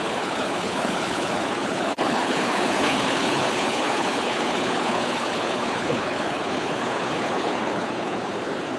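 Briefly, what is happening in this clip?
Ocean surf breaking and washing onto a rocky, sandy shore: a steady rushing sound that swells now and then.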